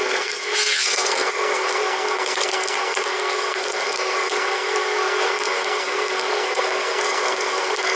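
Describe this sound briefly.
Hand tools and metal engine parts being handled under the car at the crankshaft pulley: scattered small clicks and clinks over a steady faint hum.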